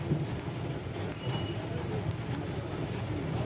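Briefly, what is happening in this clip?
A bus or minibus engine running steadily at low speed, heard from inside the cab, with street voices and traffic around it.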